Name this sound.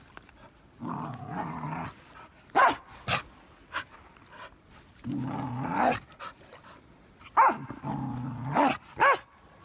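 dog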